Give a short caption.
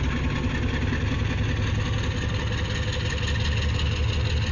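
German-built diesel locomotive's engine chugging as it pulls its train slowly past. Its heavy, rhythmic beat dominates throughout. In the later part the coaches' wheels roll by on the rails, adding a rattling hiss over the engine.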